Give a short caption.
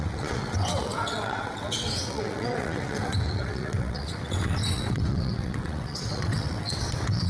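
Indoor basketball game in an echoing gym: the ball bouncing on the hardwood floor, short high squeaks scattered throughout, and players' and spectators' voices calling out.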